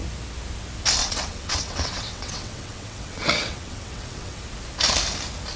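LEGO plastic pieces being handled and snapped together during a build: a scattered series of short clicks and rattles, about eight in the space of a few seconds, one of them a longer scrape.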